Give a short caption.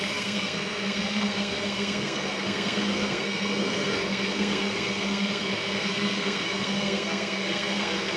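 Drax biomass hopper wagons of a freight train rolling past on the rails: a steady rush of wheel and rail noise with a steady hum running under it.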